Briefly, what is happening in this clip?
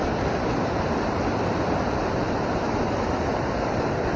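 River water rushing steadily, an even, unbroken noise.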